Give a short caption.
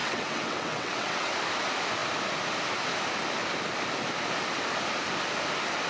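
Spill water from the overflowing Kandalama reservoir rushing and churning down its rocky spillway channel in a loud, steady rush.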